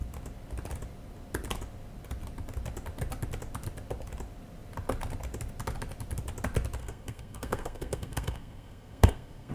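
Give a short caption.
Typing on a computer keyboard: irregular runs of key clicks broken by short pauses, with a couple of louder single keystrokes.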